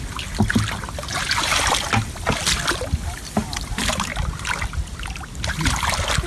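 Shallow muddy water sloshing and splashing irregularly as a person wades barefoot and gropes in it by hand for fish, with a few short sharp splashes, the loudest about two seconds in.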